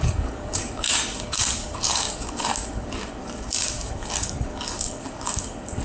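A person chewing crunchy food close to the microphone: a run of crisp crunches, about two a second, starting about half a second in.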